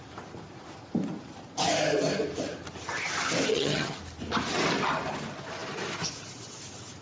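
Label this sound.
rustling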